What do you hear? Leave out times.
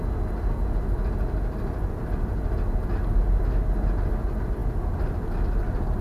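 Steady low rumble of a bulk carrier under way, heaviest in the deep bass and fluttering slightly as wind works on the microphone.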